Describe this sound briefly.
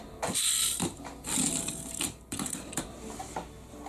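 Die-cast pullback toy car, a green Lamborghini Gallardo LP 570-4 Superleggera, handled on a plastic road mat: a run of small clicks and knocks.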